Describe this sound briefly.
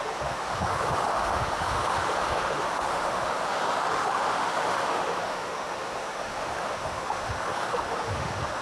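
Small waves washing softly onto a pebbly shore.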